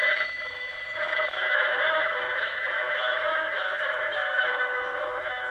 Shitty Listener recording session around Szczecin
Szczecin, Poland